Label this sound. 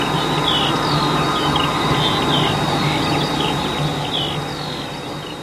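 bird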